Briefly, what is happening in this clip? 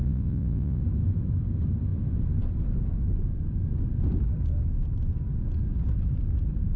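Cabin noise of an Airbus A380 rolling on the ground after landing: a steady low rumble of the engines and wheels, heard from a seat over the wing.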